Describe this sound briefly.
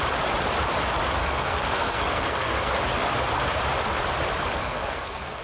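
Shallow creek water running over rocks in a riffle.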